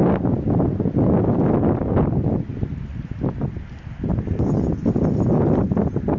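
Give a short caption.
Wind buffeting the microphone.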